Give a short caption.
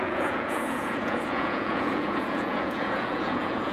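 Jet engine noise from a formation of a MiG-29UB, L-39s and Alpha Jets flying past overhead: a steady, loud rushing sound that holds through the whole pass.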